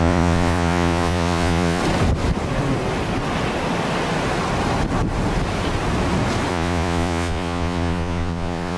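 Hurricane wind and driving rain over rough surf, buffeting the microphone: a loud, steady rush of noise that dips briefly twice.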